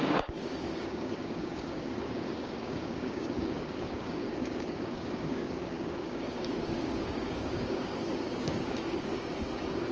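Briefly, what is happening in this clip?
Steady rush of flowing creek water.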